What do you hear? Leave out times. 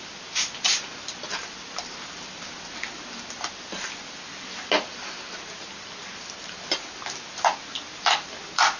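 Sticky, under-activated slime being kneaded and pulled by hand as it is activated.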